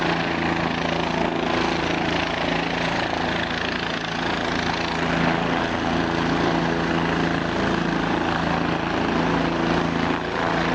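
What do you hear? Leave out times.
A Bell 407GX helicopter runs on the ground with its main rotor turning. It makes a steady turbine whine over a constant rotor beat, with no change in power.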